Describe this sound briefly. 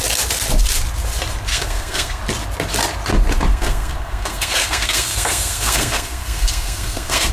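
Trading-card boxes being unpacked by hand: cardboard taps, knocks and a couple of thuds as mini boxes are set down on the table, with a stretch of plastic wrap rustling and tearing, over a steady low hum.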